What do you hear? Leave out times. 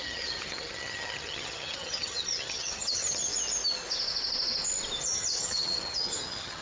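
Songbirds singing outdoors: several phrases of quick trills and repeated high notes, coming and going, over a steady low background rumble.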